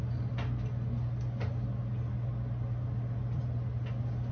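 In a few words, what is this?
flat iron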